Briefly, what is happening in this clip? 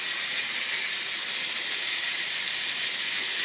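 Model railway train running on metal track: a steady hiss of wheels and motor with a light rattle of the wagons.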